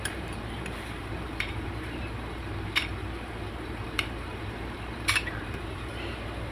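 A metal spoon clinks lightly against glass bowls while soft curd-soaked dahi vadas are spooned out and served. There are five short, sharp clinks about a second apart over a faint steady low hum.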